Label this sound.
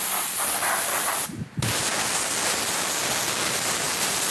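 spray gun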